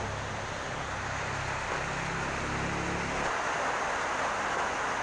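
Steady background hiss with a low droning hum that cuts off about three and a half seconds in, followed by a short knock.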